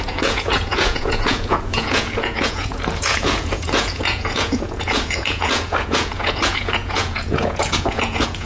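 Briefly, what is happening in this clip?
Close-miked chewing of food: a steady run of wet clicks and crunching bites.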